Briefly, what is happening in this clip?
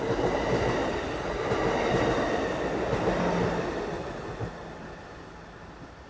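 Passenger train passing close by.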